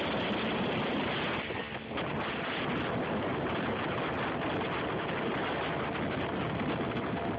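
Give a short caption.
Small motorboat under way: its engine running steadily over the rush of water, with wind buffeting the microphone.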